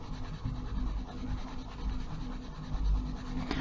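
Caran d'Ache Luminance wax-based coloured pencil shading on paper: a faint, uneven scratching of the lead across the paper.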